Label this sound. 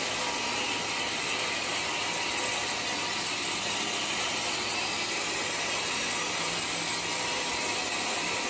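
band sawmill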